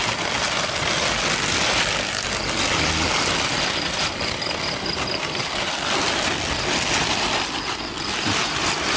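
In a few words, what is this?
plastic bag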